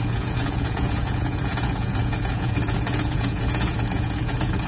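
VEX IQ smart motor driving a train of plastic compound gears, a steady low hum with a fine, even rattle of plastic gear teeth meshing and rubbing.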